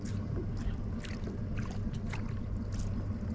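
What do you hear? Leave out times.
Steady low hum of a boat's engine idling, with scattered light clicks and ticks over it.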